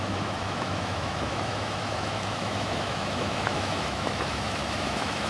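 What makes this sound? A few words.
traffic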